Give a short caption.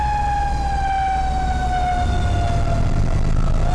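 Fire engine's siren wailing, heard from inside the truck's cab.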